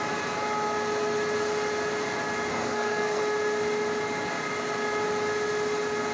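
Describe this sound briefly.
Hunkeler paper-finishing line running at a slow 70 metres per minute while it processes a paper web into book blocks. The sound is a constant high whine over a steady hiss.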